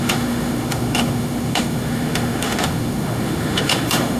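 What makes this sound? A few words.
wrench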